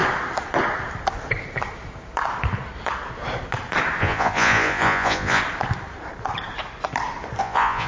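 Table tennis balls being bounced up off bats: a run of sharp, light clicks at about two to three a second, irregular where two players' taps overlap.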